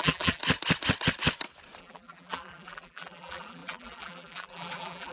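Airsoft rifle firing a rapid string of about ten shots, roughly seven a second, over the first second and a half, followed by a few scattered single clicks. A low rumbling noise of movement rises near the end.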